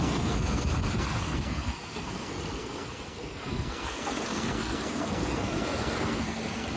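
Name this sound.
ocean waves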